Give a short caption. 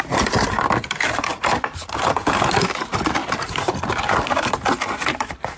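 A toy-car blister pack being torn open by hand: the cardboard backing card ripping and the stiff plastic blister scraping and crackling.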